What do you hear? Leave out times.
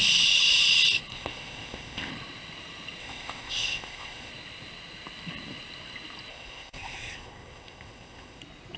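Scuba diver breathing through a regulator underwater.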